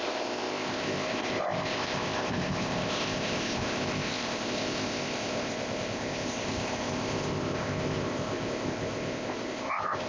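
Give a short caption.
Ocean surf washing up the beach in a steady rush.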